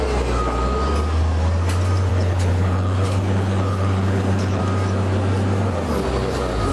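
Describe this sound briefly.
Excavator diesel engine running steadily under hydraulic load.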